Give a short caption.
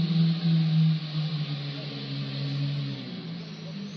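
Lamborghini engine idling and being revved again and again, its pitch climbing and dropping with each blip of the throttle.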